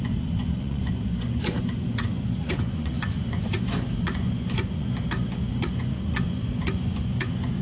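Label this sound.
cuckoo clock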